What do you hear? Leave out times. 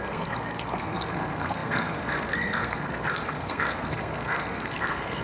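Small garden fountain trickling steadily.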